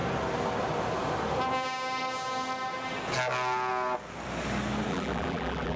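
Volvo tractor-trailer's horn sounding one long blast of about two and a half seconds as the truck passes close, its pitch dropping partway through, over the running diesel engine and road noise.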